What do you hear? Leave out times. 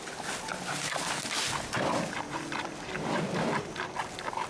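Giant panda crunching and chewing bamboo, with irregular sharp cracks and snaps as it bites the stalk.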